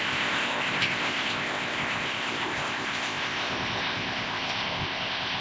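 Heavy typhoon rain and strong wind, a steady dense rush of noise with fine drop ticks throughout and a brief knock about a second in.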